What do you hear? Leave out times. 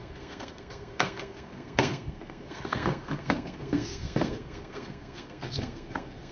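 Box cutter slicing the packing tape on a cardboard shipping box: scattered scrapes, clicks and taps of the blade and hands on the cardboard.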